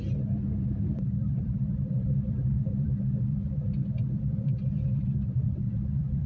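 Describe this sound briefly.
Steady low engine drone and rumble of a car moving slowly.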